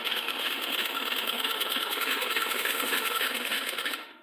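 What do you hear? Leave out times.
Sewing machine stitching at a steady fast rate.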